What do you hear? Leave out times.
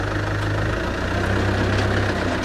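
Forklift's combustion engine running close by, revving up and easing off several times as it works a pallet out of the truck trailer.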